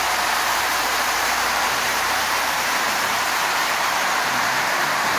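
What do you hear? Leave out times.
Several Marx tinplate toy trains running at once on three loops of metal track. Their wheels and motors make a steady, even rushing noise with no breaks.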